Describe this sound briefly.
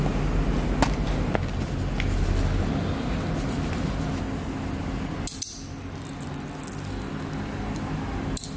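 A few light clicks from handling a gas blowback airsoft pistol magazine, over a steady low rumble in the background.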